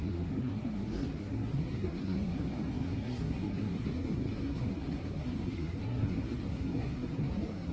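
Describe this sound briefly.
Steady cabin noise inside an Airbus A320-200 airliner in flight: a constant low rumble of the engines and rushing air, with a faint steady whine above it.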